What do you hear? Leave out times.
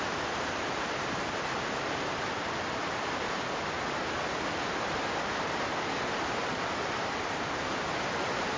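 Steady rushing of whitewater pouring over a rocky waterfall and rapids, with no breaks.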